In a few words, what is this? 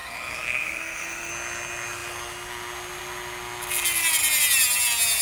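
rotary tool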